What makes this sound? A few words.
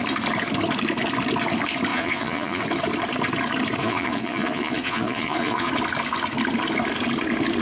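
pouring liquid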